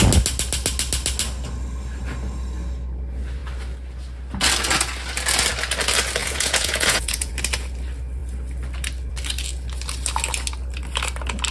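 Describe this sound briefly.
Close handling noises: crinkling and rustling in scattered bursts.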